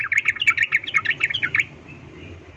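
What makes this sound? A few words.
bulbul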